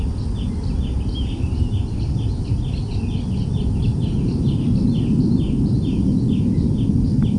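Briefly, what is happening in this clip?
Airbus A330-223F freighter's twin Pratt & Whitney PW4000 turbofans at takeoff power after liftoff.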